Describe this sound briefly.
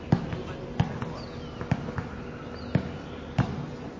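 A basketball bouncing on an outdoor hard court.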